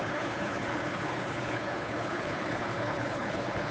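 Steady fan noise in a kitchen: an even whirring hiss with a faint low hum, running without a break.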